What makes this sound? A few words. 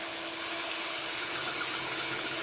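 cordless drill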